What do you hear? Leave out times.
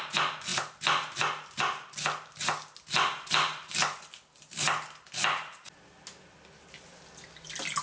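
Kitchen knife shredding cabbage on a bamboo cutting board.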